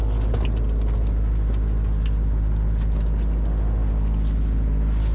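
A fishing boat's engine running steadily, with scattered knocks and clatter of crab pots and gear being handled on deck.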